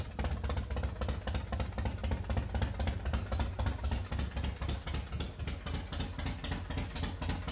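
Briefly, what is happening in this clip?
Big Dog Mastiff's carbureted S&S 117 V-twin engine idling with a steady, even pulse, just after a cold start.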